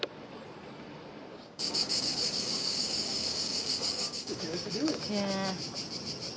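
Cicadas buzzing in a loud, steady, fast-pulsing chorus that starts suddenly about one and a half seconds in.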